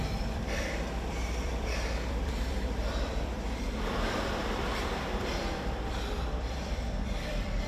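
Wattbike indoor bike's air-braked flywheel whirring under hard pedalling, a steady rushing drone that pulses with each pedal stroke and grows louder about halfway through.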